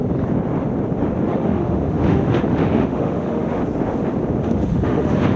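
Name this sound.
skiing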